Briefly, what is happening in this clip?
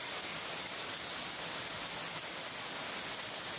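Heavy rain pouring down in a steady downpour, an even, unbroken hiss.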